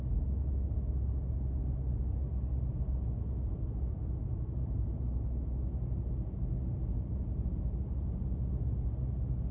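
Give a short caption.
Steady low rumble of a car cruising at motorway speed, tyre and engine noise heard from inside the cabin.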